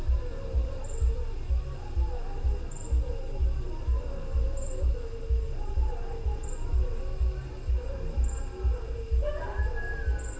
...night sounds and voices from at least two bars in the neighbourhoods…. Night birds and insects and Binga’s dogs tuning in...